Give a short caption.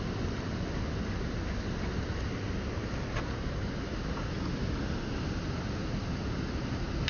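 Steady low rushing rumble, like wind buffeting the microphone, with three faint clicks scattered through it.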